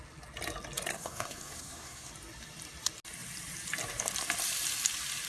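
Oil heating in a pan, ticking and crackling lightly, then diced onion dropped into the hot oil: a louder, steady sizzle builds from about four seconds in.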